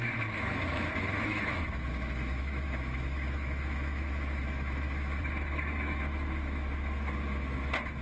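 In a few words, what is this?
race car engine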